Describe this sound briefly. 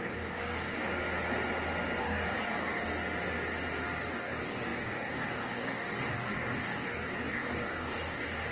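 Vacuum cleaner running steadily, worked over carpet in slow passes: a constant motor drone with a low hum and a few held whining tones.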